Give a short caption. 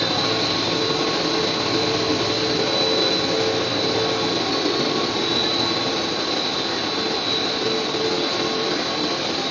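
PE stretch film production machine running: a steady mechanical hum with several constant high-pitched whines over it.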